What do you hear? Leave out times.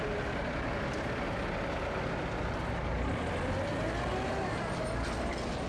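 Freight train of tank cars rolling past a railroad grade crossing, wheels clicking over the rail joints, with a steady rumble and the crossing's mechanical bell ringing while the signals flash.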